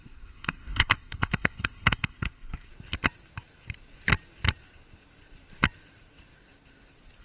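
Bicycle rattling and clicking while being ridden up onto a footbridge: a run of sharp, irregular knocks, thickest in the first half, with a few single ones later, over a faint steady hiss of riding.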